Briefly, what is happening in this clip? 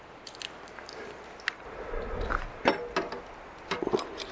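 Scattered sharp clicks and knocks as a stainless steel water bottle is capped and pushed into a holder on an e-bike's handlebars, with a few duller thuds among them.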